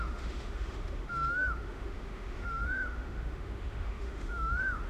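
A bird repeating a short whistled call four times, each note rising then dropping sharply, about every second and a half, over a steady low rumble.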